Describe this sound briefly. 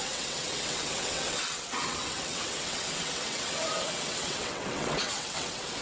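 A steady hissing rush of noise that dips briefly a few times.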